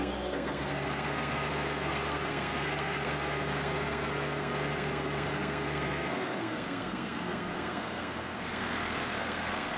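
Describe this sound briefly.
Excavator's diesel engine running steadily with a deep hum.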